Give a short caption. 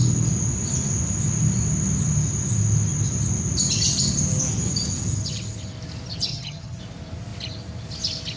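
Looped nature ambience of insects and birds.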